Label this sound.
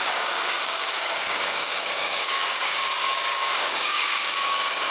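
circular saw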